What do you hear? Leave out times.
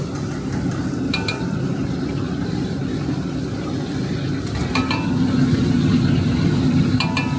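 Food stir-frying in a wok: sizzling over a steady low rumble, with scattered sharp clinks of a utensil against the pan.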